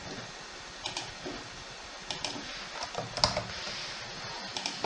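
A few faint, scattered clicks of a computer keyboard and mouse during spreadsheet data entry, over a steady background hiss.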